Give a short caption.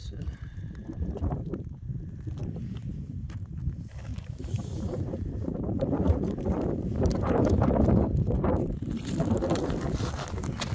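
Wind buffeting the microphone outdoors.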